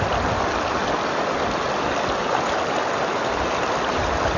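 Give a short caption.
Shallow mountain river flowing over rocks: a steady rush of water.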